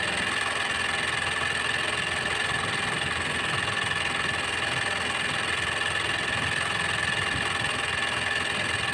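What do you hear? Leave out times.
A small engine running steadily at idle: a continuous drone with a steady high whine on top.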